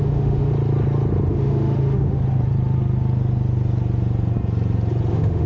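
Honda Monkey 125's single-cylinder four-stroke engine running steadily while the bike is ridden, a loud low drone; its note changes about four and a half seconds in.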